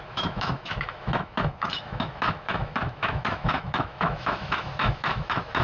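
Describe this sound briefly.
Angle grinder cutting into the metal end housing of an electric water-pump motor, its pitch rising and dipping as the disc bites.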